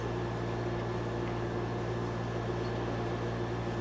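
Steady mechanical hum of room tone, like a fan or appliance running, with a faint constant whine above it. A few faint light clicks come near the end.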